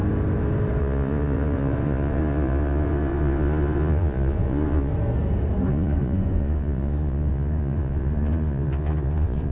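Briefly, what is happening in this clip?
Porsche Cayman GT4's naturally aspirated flat-six heard from inside the cabin at track speed. The revs climb and drop back again and again through gear changes, over steady tyre and road noise.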